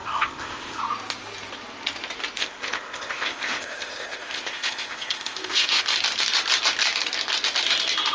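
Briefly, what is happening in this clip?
Egg frying in ghee in a nonstick pan.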